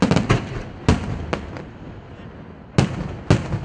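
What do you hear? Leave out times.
Aerial firework shells bursting, more than twenty sharp bangs in uneven volleys with short pauses between them.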